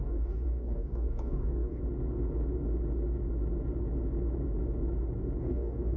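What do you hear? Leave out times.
Wind buffeting the microphone of a camera on a moving road bike: a steady, loud, low rumble, with a couple of faint clicks.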